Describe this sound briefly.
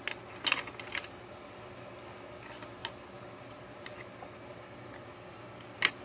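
DVD discs being unclipped from the center hub of a plastic DVD case and handled, giving a handful of scattered plastic clicks and taps over a faint steady room hum.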